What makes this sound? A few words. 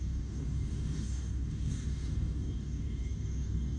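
3D printer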